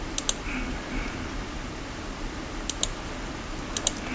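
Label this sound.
computer mouse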